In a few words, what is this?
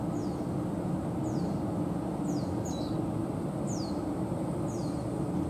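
bird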